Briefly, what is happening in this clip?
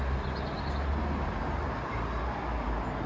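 Car traffic driving slowly past.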